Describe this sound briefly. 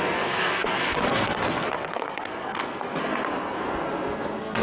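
Aerial fireworks shells bursting one after another, each sudden bang trailing off in a long echoing rumble.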